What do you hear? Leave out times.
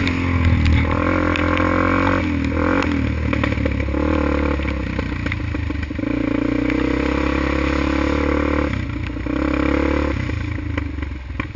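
ATV engine running and revving along a wet dirt trail, its pitch rising and falling with the throttle.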